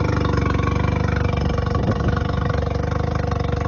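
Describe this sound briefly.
Honda 20 hp four-stroke outboard motor running steadily just after starting, out of the water on flushing muffs. No cooling water comes out of the back while it runs.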